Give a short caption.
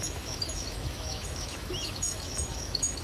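Rural field ambience.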